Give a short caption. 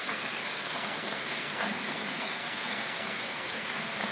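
Thunderstorm rain falling steadily on trees and foliage: an even hiss that holds without a break.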